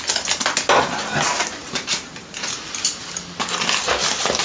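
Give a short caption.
Paper packing crinkling and rustling, with scattered sharp clicks and knocks from hands handling things in a cardboard box.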